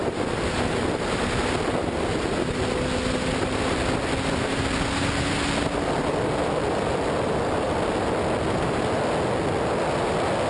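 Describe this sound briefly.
Heavy wind rush at highway speed on a 2001 Suzuki GSX-R600 sport bike, with the inline-four engine's steady high-revving drone underneath.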